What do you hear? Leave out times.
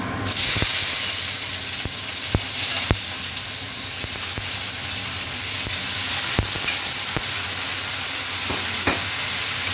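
Garlic crackling in hot oil in a wok.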